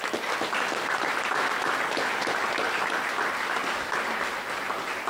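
Assembly audience applauding, many hands clapping together; it starts just after the announcement and gradually dies away toward the end.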